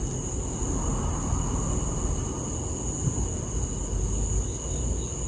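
Crickets trilling steadily, one unbroken high-pitched trill, over a low rumble.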